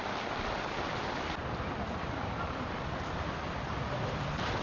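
Steady rushing noise of heavy rain and floodwater. It changes abruptly twice, and near the end wind buffets the microphone.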